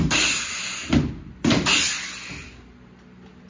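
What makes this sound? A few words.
rivet gun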